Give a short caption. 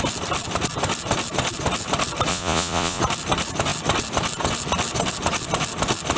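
Vintage Japanese single-cylinder kerosene stationary engine with twin spoked flywheels, running steadily with a rapid, even beat of firing strokes.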